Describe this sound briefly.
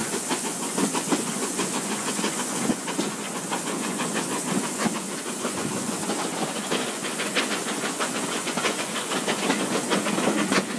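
Steam-hauled passenger train running, heard from an open carriage window: a steady rush of air and steam hiss with the fast clatter of the coach wheels over the rails.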